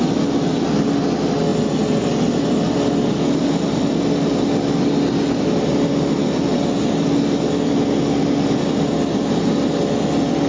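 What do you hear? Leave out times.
Tecnam P92 ultralight's piston engine and propeller droning steadily in flight, heard on board the aircraft, with no change in pitch or power.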